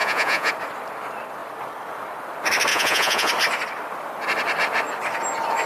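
Eurasian magpie chattering: three bursts of rapid, harsh rattling, the loudest and longest about two and a half seconds in.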